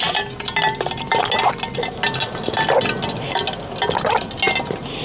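Someone sipping pre-workout through a straw from a large tumbler: soft sips and swallows with many small, irregular clicks.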